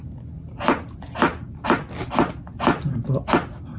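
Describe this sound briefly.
Kitchen knife chopping peeled eggplant into strips on a plastic cutting board.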